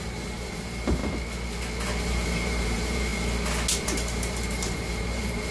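A sheet of paper is handled and fastened onto a board by its top corners: a soft knock about half a second in and a sharp click about three and a half seconds in, over a steady background hum.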